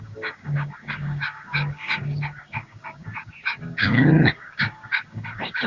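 Small terrier growling and yipping in short, repeated bursts while it attacks a cobra, with one longer, louder outburst about four seconds in.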